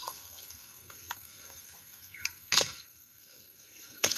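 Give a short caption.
A knife chopping through bamboo shoots.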